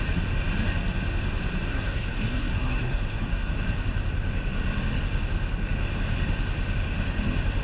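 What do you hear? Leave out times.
Off-road vehicle engines running steadily while an ATV churns through mud.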